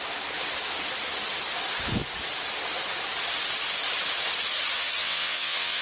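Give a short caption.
Waterfall cascading over boulders into a rocky pool: a steady rush of falling water.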